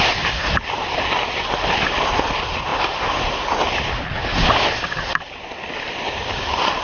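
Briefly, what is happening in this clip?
Skis cutting turns down a steep slope of soft spring snow: a rushing hiss that swells and fades with each turn.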